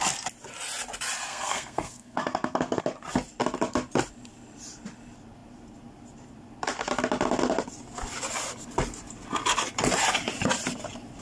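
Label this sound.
plastic bag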